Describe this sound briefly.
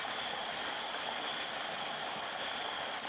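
Insects trilling steadily at several high pitches at once, one of them faintly pulsing, with a dozen or so short faint clicks scattered through.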